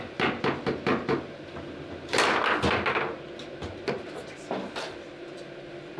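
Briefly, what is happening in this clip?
Table football play: sharp knocks of the hard ball striking the plastic players and the table, with clacks of the rods.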